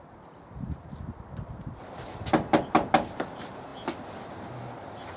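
Knocking on a front door: a few soft thuds, then four quick, sharp knocks about two and a half seconds in, and one lighter tap a second later.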